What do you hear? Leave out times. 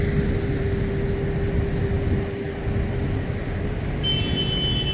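Road traffic on a city street: cars passing in a steady wash of engine and tyre noise.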